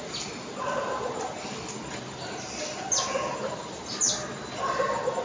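House sparrows chirping: short, sharp, high chirps that fall in pitch, coming about once a second.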